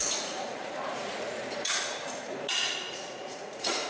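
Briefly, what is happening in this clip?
Scrap-metal pieces and nails clanking and scraping as they are handled and snapped onto a magnet-covered body, building up a metal armour.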